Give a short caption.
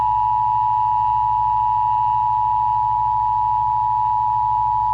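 Emergency Broadcast System Attention Signal: two tones sounded together as one steady, unbroken dual tone at a constant level. It is the alert tone of an EBS test, played between the spoken test announcement and the explanation of the system.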